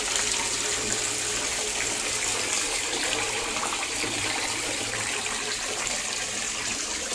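Bath tap running, a stream of water pouring steadily into a part-filled bathtub.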